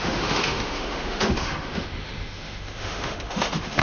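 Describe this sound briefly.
Debris being rummaged through in a steel dumpster: thin galvanized sheet-metal ductwork and cardboard shifted and tossed about, giving irregular clanks, clatters and crinkling scrapes.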